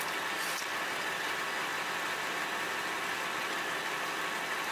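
A vehicle engine idling steadily, an even running noise that holds without change.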